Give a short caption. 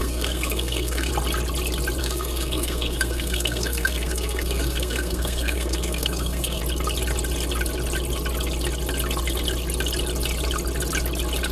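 Steady trickling and bubbling of water circulating in a saltwater aquarium, with a low steady hum underneath.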